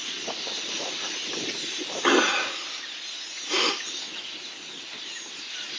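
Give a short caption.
Natural outdoor ambience with a steady high chirring throughout.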